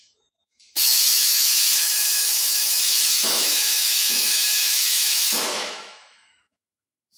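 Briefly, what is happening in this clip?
Compressed air hissing from an air tool worked at a Toyota Land Cruiser V8 engine on its stand.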